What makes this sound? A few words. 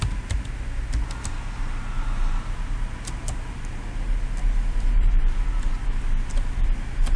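keyboard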